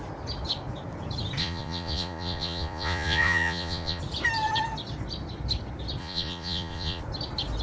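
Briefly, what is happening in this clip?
Outdoor bird sounds: a steady stream of rapid high-pitched chirps, with a few gull calls.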